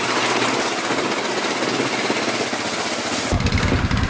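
A steady rushing noise for about three and a half seconds, then, after an abrupt change, the close-up engine of an ATV idling with a rapid low throb.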